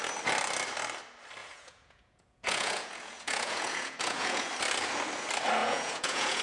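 Cordless impact driver running in several long bursts, backing out the bolts on a truck's front bumper, with a short break about one and a half seconds in.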